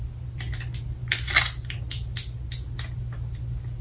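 Plastic crackling and clicking as the hair-dye kit's plastic parts are handled: a run of irregular sharp crackles starting about half a second in, thickest around one and a half seconds in, and thinning out toward the end.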